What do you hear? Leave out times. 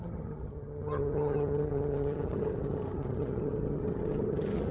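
Yamaha SRX snowmobile's two-stroke engine revving in repeated rising and falling bursts.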